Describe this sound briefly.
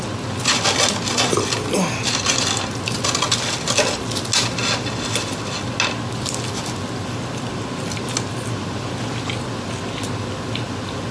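A person eating close to the microphone, chewing and biting into a cheeseburger and fries, with scattered short clicks and crackles. A steady low hum runs underneath.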